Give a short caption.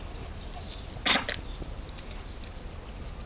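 Outdoor ambience with small birds chirping now and then in short high calls, over a steady low rumble.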